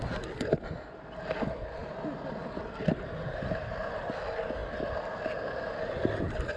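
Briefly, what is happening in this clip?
Pro scooter's wheels rolling over skatepark concrete: a steady rolling whir, broken by several sharp clacks.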